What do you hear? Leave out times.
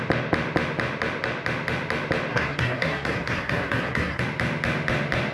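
Small hammer driving tiny nails through canvas into a wooden frame.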